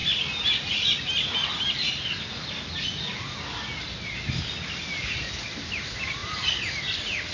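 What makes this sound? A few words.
birds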